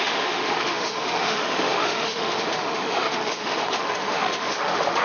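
Chocolate bunch-wrapping machine running, a steady mechanical clatter of rapid small clicks.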